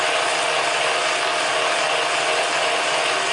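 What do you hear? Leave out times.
A pedestal drill running a 1-inch annular cutter at 150 rpm under power feed, cutting steadily through 5/8-inch A-36 steel plate. It makes a continuous cutting noise with one constant tone running through it.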